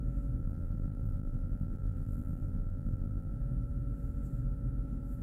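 Steady low room rumble with a faint constant hum, unchanging throughout, with no speech or distinct events.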